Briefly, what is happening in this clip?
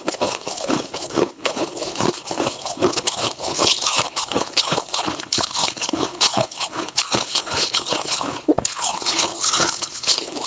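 Close-miked eating of freezer frost: a steady run of crunching as mouthfuls of packed frost are bitten and chewed.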